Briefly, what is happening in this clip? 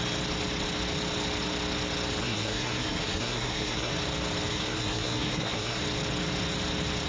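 Steady hum and hiss from a barn owl nest-box camera's audio feed, unchanging throughout.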